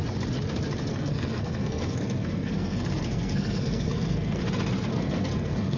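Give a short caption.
Engine and road noise inside a moving bus: a steady rumble, with occasional short clicks and rattles.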